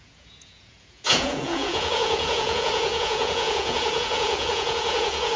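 C3 Corvette V8 starting up about a second in, then idling steadily through used side pipes with built-in mufflers.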